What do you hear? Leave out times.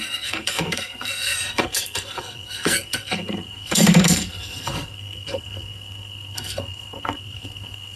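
Metal parts of a homemade quarter-wave ground plane antenna being handled and adjusted: irregular clinks, knocks and scraping.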